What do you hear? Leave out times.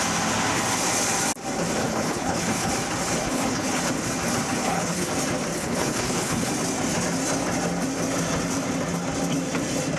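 Small red stationary diesel engine running steadily under load, driving a hammer-mill coconut husk grinder that is shredding coir into cocopeat. The sound is loud and continuous.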